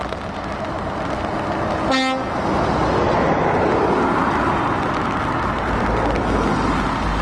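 Lorry tractor units driving past on a wet road, their engine and tyre noise growing steadily louder, with a deep low engine drone near the end as a Mercedes-Benz Actros comes close. About two seconds in, a truck horn gives one short toot.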